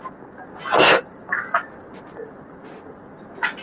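A single short, sharp burst of breath from a person about a second in, followed by a few faint small sounds.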